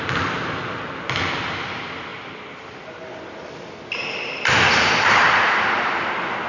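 A basketball bounced a few times on a hardwood gym floor at the free-throw line, each bounce a sharp thud. About four seconds in comes a brief metallic ring of the ball hitting the rim, then a loud stretch of players' voices and movement as play breaks.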